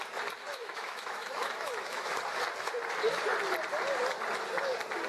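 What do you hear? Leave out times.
Audience applauding, many hands clapping, with voices talking over it.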